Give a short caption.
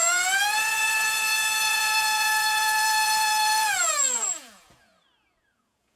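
MultiStar V-Spec 2205 2350 kV brushless racing-drone motor spinning a Dalprop 5x4.5 propeller on a 4-cell battery.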